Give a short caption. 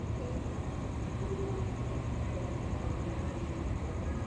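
Diesel-electric locomotive hauling a passenger train.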